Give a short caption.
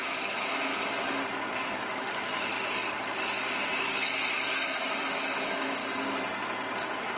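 A bowl gouge cutting the inside of a wooden bowl spinning on a wood lathe.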